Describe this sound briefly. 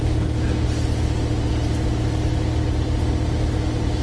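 A steady low hum with a buzzing edge, loud and unchanging.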